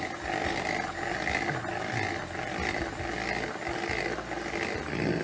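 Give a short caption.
Electric hand mixer running, its twin beaters whipping cream in a bowl.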